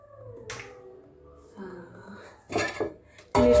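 A few faint clicks and a short clatter of household handling noise, then a woman starts speaking near the end.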